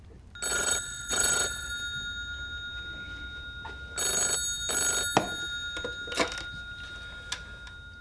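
Old desk telephone bell ringing in two double rings, each ring trailing off, followed by a few short clicks near the end.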